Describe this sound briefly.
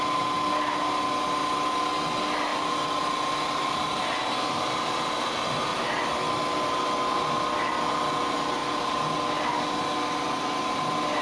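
Okuma LC20 CNC lathe running with a steady machine whine of several held tones.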